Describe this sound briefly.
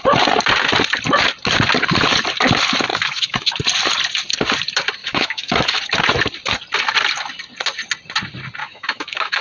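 Crabs being scrubbed by hand in a metal basin of water: splashing and many sharp knocks of shells against the basin.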